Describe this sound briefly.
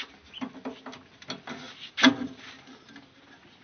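Scattered knocks and light clatter of metal parts as the stopped 6N100 mini rice mill's roller and housing are handled by hand.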